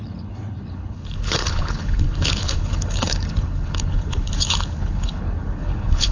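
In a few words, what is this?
crunching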